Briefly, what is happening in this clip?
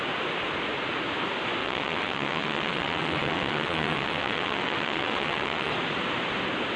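Brown torrent of a volcanic mudflow (lahar) rushing down a village street, making a loud, steady rush of water and mud.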